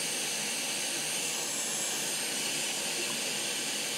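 Hot air rework station blowing a steady hiss of hot air onto a laptop logic board to desolder a shorted ceramic capacitor.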